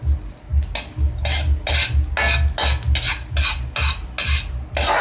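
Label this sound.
spatula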